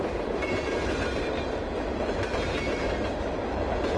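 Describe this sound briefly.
Freight train of tank cars rolling past, the steel wheels clicking in a steady rhythm over the rail joints above a continuous rumble.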